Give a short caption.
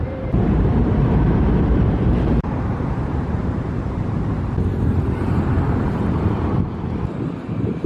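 Outdoor city street noise, mostly road traffic, heard as a steady rush. It comes in several short clips that change abruptly from one to the next.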